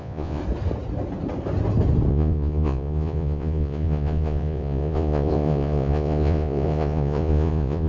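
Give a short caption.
Passenger train under way, its carriage wheels running and clattering over the rails, heard from an open window of a moving carriage.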